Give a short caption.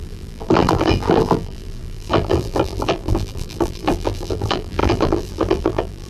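Hand tools and small metal parts handled at a workbench vise.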